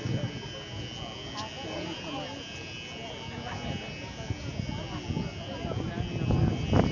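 Steady buzzing hum from the rally's PA sound system, over crowd voices that grow louder near the end.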